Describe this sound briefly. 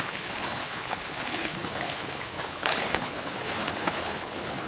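Tarp fabric rustling and crinkling in irregular bursts as it is handled from inside and pushed up on a trekking pole.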